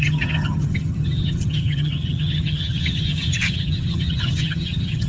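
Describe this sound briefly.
A dense, steady chirring chorus of small field creatures, frogs and insects of a flooded rice paddy, with scattered sharp clicks. Wet rice stems and mud are handled close by, adding rustling and soft wet pats.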